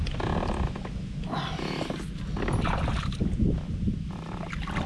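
Wind rumbling on the microphone and water moving around a fishing kayak, broken by several short bursts of sound, each under a second, while a hooked bass is played on rod and reel.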